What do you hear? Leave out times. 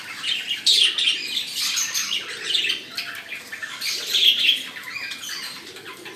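Lutino cockatiel giving its mating call: a long run of repeated high chirps and whistles.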